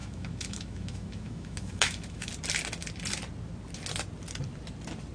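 Trading-card booster pack wrapper crinkling and tearing as it is ripped open by hand, in irregular crackly bursts, the loudest a sharp crackle about two seconds in.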